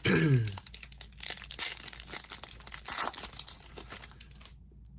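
Foil trading-card pack wrapper being torn open and crinkled as the cards are pulled out, a dense crackling rustle that stops about a second before the end. A brief falling hum is heard at the very start.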